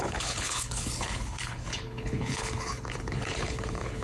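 Paper pages of a picture book being turned, rustling and crinkling in a run of short, irregular crackles.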